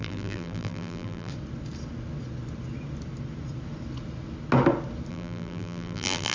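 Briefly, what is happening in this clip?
Popped popcorn rustling as hands toss it in a bowl, in quick bursts.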